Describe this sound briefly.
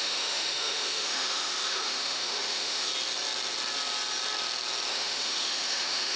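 Angle grinder fitted with a Graff Speedcutter carbide-toothed wheel running steadily under load, cutting along a wooden spoke blank on a duplicating lathe: a constant high whine with the rasp of the teeth shaving the wood.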